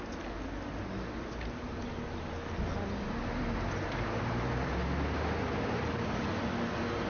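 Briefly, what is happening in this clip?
Road traffic on a city street: the rush of engines and tyres growing steadily louder.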